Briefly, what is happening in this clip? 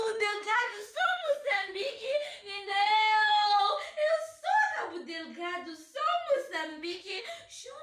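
A woman's high voice chanting loudly.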